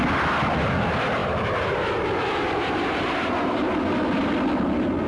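English Electric Canberra jet bomber flying past low overhead, its twin Rolls-Royce Avon turbojets making a loud, steady jet noise. A whine in the noise falls in pitch as the aircraft passes.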